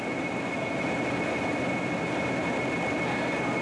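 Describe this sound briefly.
Class 20 D8098 and Class 31 D5830 diesel locomotives, with English Electric 8SVT and 12SVT engines, working hard as they pull a train away.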